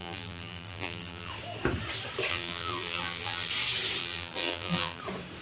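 Steady high-pitched drone of insects, with a few sharp clicks of a knife working a green bamboo tube, the loudest about two seconds in, and faint chirps of fowl.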